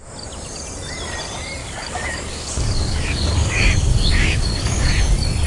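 Ducks quacking in a series, roughly one call every half second from about three seconds in, with small birds chirping. Under it is a low rumble that grows louder about three seconds in.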